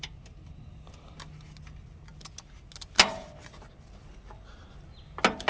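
Metal clinks of a ratchet, long extension and spark plug socket being worked down onto a spark plug in the cylinder head of a Subaru EJ20 boxer engine. Scattered light ticks, a sharp ringing clank about three seconds in, and a few more ringing clinks near the end.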